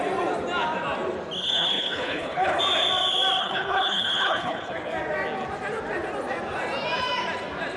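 A referee's whistle blown three times in quick succession, the middle blast the longest, over a background of crowd chatter in a large hall.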